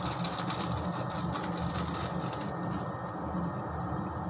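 Egg and soyabean curry simmering in the pan: a steady bubbling crackle with a high hiss that eases about three seconds in, over a low steady hum.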